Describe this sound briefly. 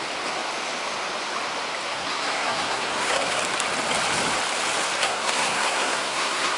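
Rough storm sea surging and breaking on a rocky shore, with strong wind.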